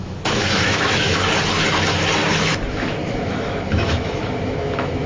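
Bath tap running, water pouring into a filling bathtub; it starts about half a second in as a loud rushing splash and settles to a softer, steady running about halfway through.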